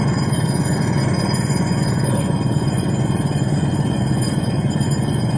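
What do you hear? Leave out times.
Portable band sawmill's engine running steadily.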